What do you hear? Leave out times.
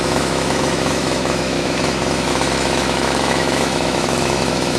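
60cc two-stroke engine of a gas-powered Milwaukee impact wrench running steadily.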